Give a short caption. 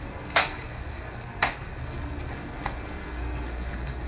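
Inverter welder parts handled during reassembly on a wooden workbench.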